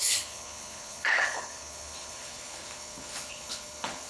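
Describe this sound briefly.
A few light clicks and taps.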